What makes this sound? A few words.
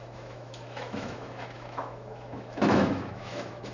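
object handling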